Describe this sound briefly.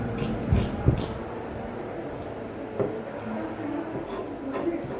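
A kitchen knife scraping and tapping against a plastic cutting board while a sardine's guts are scraped out.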